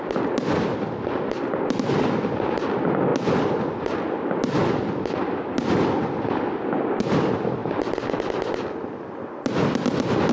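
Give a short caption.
Evolution Fireworks Avatar 72-shot compound barrage cake firing.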